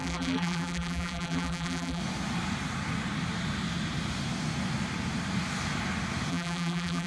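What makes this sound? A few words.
jet engine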